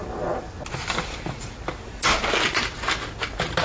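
Paper and plastic packaging being handled, starting with soft rustling and then, about halfway through, a run of sharp, irregular crinkles and clicks.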